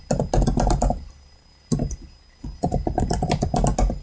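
Computer keyboard typing: a quick run of keystrokes in the first second, a pause, then another run of keystrokes from just before three seconds in.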